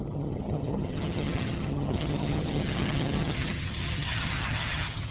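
Wind buffeting the microphone in a steady low rumble, with skis hissing over snow in a few swells from about a second in.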